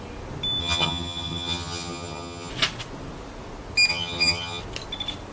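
ETEKJOY ET916 RFID cabinet lock beeping. About half a second in, one long steady high beep sounds as the reset button is held in with a screwdriver, which signals that the lock has been reset. A sharp click follows, then two short, louder beeps, and a few quick short beeps near the end.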